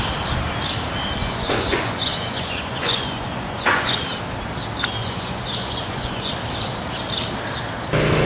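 Small birds chirping repeatedly over quiet outdoor ambience, with a few faint clicks. Near the end a steady low hum cuts in abruptly.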